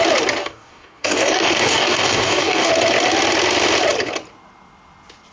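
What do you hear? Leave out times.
Lervia electric sewing machine stitching a seam in three runs.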